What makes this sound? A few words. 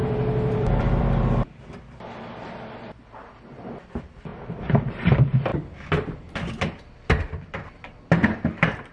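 household objects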